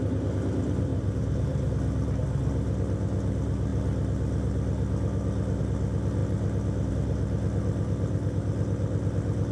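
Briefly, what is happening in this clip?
2007 Mustang GT's 4.6 L V8 idling steadily through BBK long-tube headers, an off-road X-pipe, mid-mounted Pypes M80 mufflers and MBRP muffler deletes.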